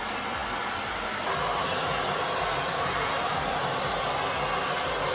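Hand-held hair dryer blowing steadily over a wet dog's coat, its tone shifting and getting slightly louder about a second in.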